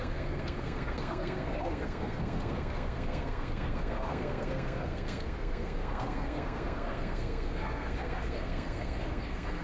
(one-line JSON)
{"title": "Taipei Main Station, Taiwan - Soundwalk", "date": "2013-09-16 16:50:00", "description": "walking in the Platform, From the train station to MRT, Zoom H4n+ Soundman OKM II", "latitude": "25.05", "longitude": "121.52", "altitude": "29", "timezone": "Asia/Taipei"}